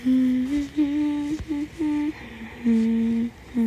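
A young woman humming a simple tune to herself: a few held notes in short phrases, with brief pauses between them.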